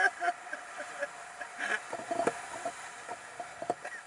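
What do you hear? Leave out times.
Ocean racing sailboat under way at sea.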